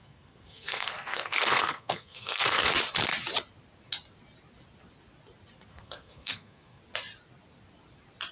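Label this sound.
book pages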